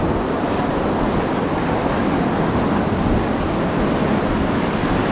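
Ocean surf washing onto a beach, a steady, even wash of noise.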